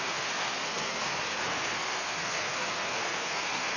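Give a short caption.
Heavy rain falling steadily on forest trees and broad leaves, a dense, even hiss.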